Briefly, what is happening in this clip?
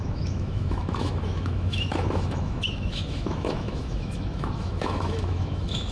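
Tennis rally on a hard court.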